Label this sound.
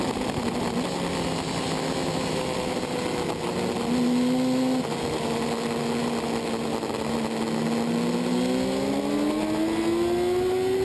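motorcycle engine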